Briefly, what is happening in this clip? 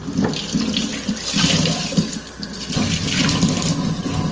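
Kitchen tap running into a sink while dishes are hand-washed, with scattered clinks and knocks of dishware.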